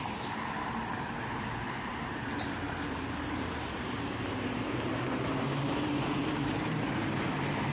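Road traffic noise with a steady low engine hum that grows louder about halfway through.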